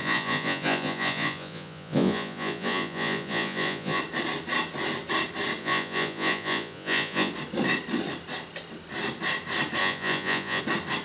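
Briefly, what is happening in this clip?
Hand file rasping back and forth along the edge of a 4 mm aluminium plate in quick, even strokes, with a couple of short breaks.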